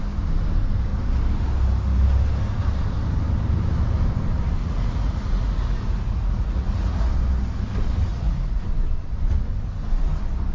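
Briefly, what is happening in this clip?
Inside the cab of a Renault refuse truck on the move: the engine running with a steady low hum, over the hiss of tyres on a wet road.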